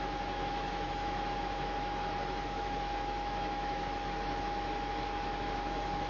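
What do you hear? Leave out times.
Fire engine running its engine-driven pump to feed the hoses: a constant engine drone with a steady high whine.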